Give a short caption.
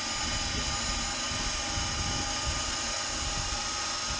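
Cordless drill mounted in a StrongArm magnetic drill base, drilling into the steel side of a gun safe under steady load.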